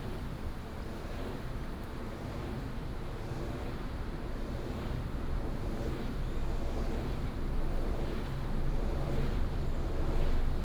Zhunan Township, Miaoli County - wind and Wind Turbines
Seaside bike lane, wind, Wind Turbines, Binaural recordings, Sony PCM D100+ Soundman OKM II